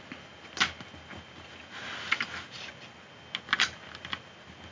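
Plastic Lego pieces clicking as they are pressed by hand onto a larger Lego assembly: a single sharp click about a second in, then two short clusters of clicks around halfway and near the end, with faint handling rustle between.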